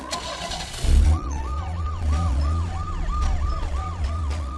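Police car siren yelping, a quick rise and fall in pitch repeated about three times a second, starting about a second in over a deep engine rumble. A rushing whoosh comes just before it starts.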